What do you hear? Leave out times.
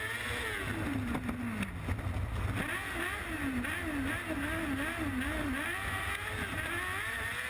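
Kart cross buggy's 600cc Yamaha R6 inline-four motorcycle engine heard onboard at racing speed: the pitch climbs and falls over and over with throttle, gear changes and corners.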